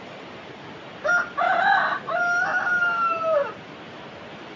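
A rooster crowing once, starting about a second in and lasting about two and a half seconds, ending on a long held note that falls away. A steady rush of river water runs underneath.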